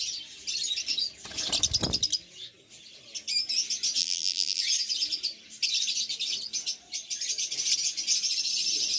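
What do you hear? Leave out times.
A flock of caged lovebirds, peach-faced euwing mutations and Fischer's, chattering with continuous, dense high-pitched chirps.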